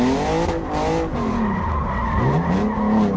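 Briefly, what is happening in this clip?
Hyundai Genesis Coupe drifting: the engine revs up and down over and over as the throttle is worked, with tyre squeal from the sliding rear wheels.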